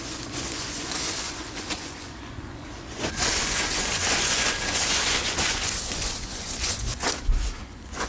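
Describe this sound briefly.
Horseradish roots being dug out of a garden bed with a spade and by hand.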